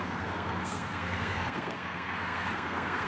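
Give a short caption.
EMD SD40-2 diesel locomotive's 16-cylinder engine running at low throttle with a steady low drone as it switches cars at walking pace.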